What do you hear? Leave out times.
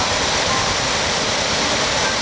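Water rushing over and through a canal lock gate into the lock chamber as the lock fills, a loud steady roar.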